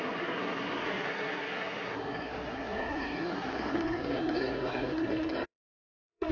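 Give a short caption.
John Deere 325G compact track loader's diesel engine running steadily.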